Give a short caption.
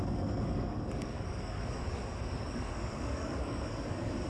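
Jet airliner engine noise at an airport.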